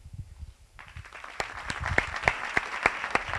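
Audience applauding: a few faint low knocks, then clapping that starts about half a second in, builds, and cuts off suddenly at the end.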